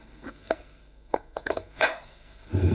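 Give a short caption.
Plastic LEGO bricks and Technic beams clicking and snapping together as they are fitted by hand, with plastic rubbing and scraping between the clicks.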